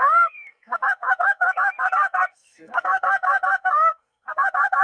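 Mallard-style quacking in three quick runs of short, evenly spaced notes, about seven or eight a second, with a brief high whistle near the start.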